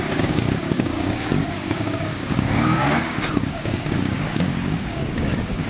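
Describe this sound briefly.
Pre-65 classic trials motorcycle engines revving up and down as the bikes pick their way over rocks in a stream bed, with people's voices at times.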